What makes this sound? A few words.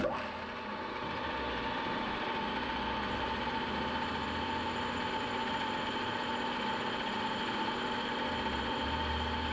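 milling machine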